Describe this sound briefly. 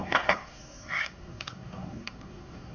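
A raw onion being grated on a metal box grater over a plate.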